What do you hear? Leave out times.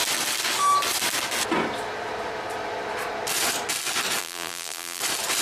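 Stick welding on 16-gauge sheet steel with an 80-amp, 120-volt arc welder.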